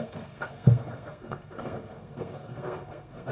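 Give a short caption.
An M8 tap turned by hand with a T-handle tap wrench, cutting thread into a part held in a small lathe's chuck: irregular clicks, creaks and scraping as the tap cuts and the wrench is worked round, with a few louder clusters of knocks.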